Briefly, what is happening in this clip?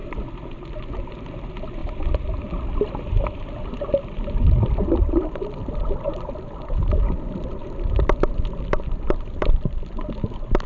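Muffled underwater noise heard through an action camera's waterproof housing.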